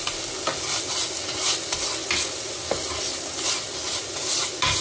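A silicone spatula stirs and mashes softened tomato masala in a frying pan while it sizzles in oil. A handful of short scrapes and knocks of the spatula against the pan come through, the loudest just before the end. The tomatoes have cooked down soft and are being mashed into a thick gravy base.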